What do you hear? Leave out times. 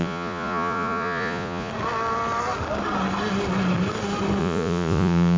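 Rally cars on a wet tarmac stage, engines revving hard and shifting through the gears one after another.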